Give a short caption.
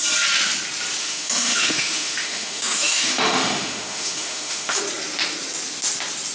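Cornflakes deep-frying in hot oil in a kadai: a steady sizzle that gradually dies down, while a metal slotted spoon stirs through them. Sharp scrapes and clinks of the spoon against the pan come throughout.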